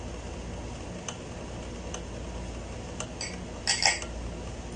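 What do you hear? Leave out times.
Pot of palm sugar syrup with pandan leaves heating on the stove: faint, scattered ticks and small clicks over a low steady hum.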